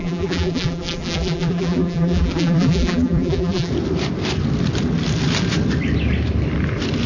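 A cat with its head down in dry grass and leaves, chewing and rustling the stems: a run of irregular crisp clicks and crackles over a steady low rumble.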